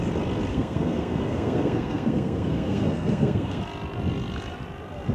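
Model airplane's 32 cc four-stroke gasoline engine and propeller droning steadily in flight, growing fainter near the end.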